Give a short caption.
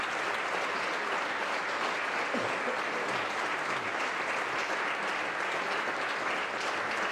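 Large theatre audience applauding, a dense, steady clapping that keeps on without a break.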